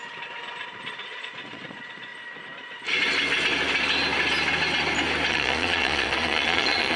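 Firefighting helicopter flying over the fire: a loud, dense, steady rotor and engine noise with a low hum underneath, cutting in suddenly about two and a half seconds in. Before that there is a quieter noisy stretch with a faint steady whine.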